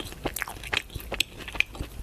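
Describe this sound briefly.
Close-miked eating sounds of a person biting and chewing pizza: the crust crunches, with a dense run of wet clicks and smacks from the mouth.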